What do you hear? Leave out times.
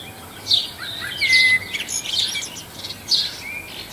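Small garden songbirds calling.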